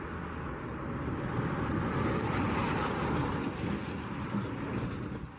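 Jet engines of an Airbus A350-941, Rolls-Royce Trent XWBs, as the airliner rolls past on the ground: a steady rumble and hiss that swells to its loudest two to three seconds in, then eases. The sound drops out for a moment right at the start.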